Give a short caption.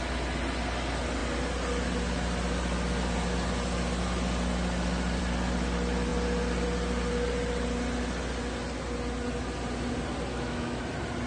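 Diesel generator set running steadily in its enclosure.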